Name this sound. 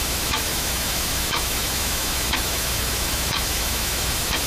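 clock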